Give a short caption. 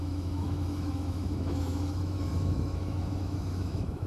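JCB 210 tracked excavator's diesel engine running steadily while the machine digs and moves soil.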